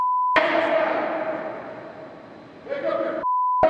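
Two censor bleeps, each a steady single-pitch beep of about half a second that replaces all other sound: one at the very start and one just before the end, blanking out profanity in a hockey coach's shouting during practice.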